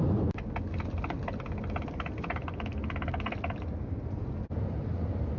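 Radio scanner farting: a rapid, stuttering buzz of broken pulses that gets denser, then stops about three and a half seconds in. Under it is the low hum of the car cabin.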